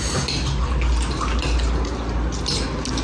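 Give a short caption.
Forks and knives clinking and scraping on dinner plates as chicken is cut and eaten, a scattering of light irregular clicks.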